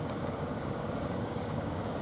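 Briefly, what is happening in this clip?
Steady rush of sea surf and wind, with a faint drone of outrigger fishing-boat engines running offshore.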